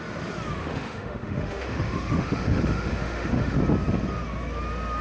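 SDLG wheel loader's diesel engine working under load as it lifts a bucket of soil: a low steady drone with a high whine that wavers in pitch over it, louder about halfway through.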